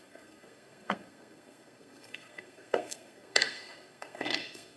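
A few sharp metal-on-metal clinks and knocks as a connecting rod is pulled back onto its crankpin in a John Deere 4020 six-cylinder engine block. The loudest comes about three and a half seconds in, and the last, near the end, rings briefly.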